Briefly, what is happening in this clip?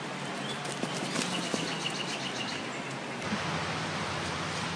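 Running steps crunching over pine-needle litter against a steady outdoor hiss.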